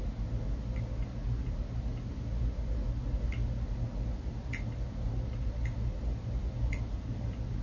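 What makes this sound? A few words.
room tone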